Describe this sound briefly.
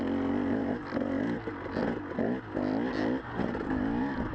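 KTM enduro dirt bike engine being ridden hard, its pitch rising and falling continually with the throttle, with short knocks and rattles from the bike over rough ground.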